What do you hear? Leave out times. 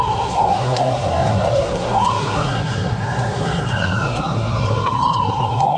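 Police car siren on wail, heard from inside the pursuing patrol car.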